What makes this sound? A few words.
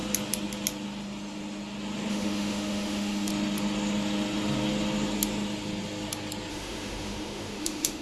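lock cylinder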